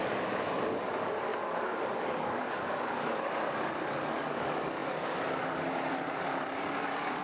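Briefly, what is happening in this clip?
A pack of street stock race cars racing on a dirt oval, their engines blending into one loud, steady drone.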